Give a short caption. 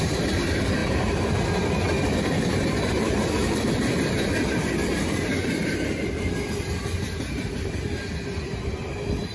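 Long freight train's cars rolling past, a steady loud rumble of wheels on rail with clatter over the joints and faint high-pitched wheel squeal at times.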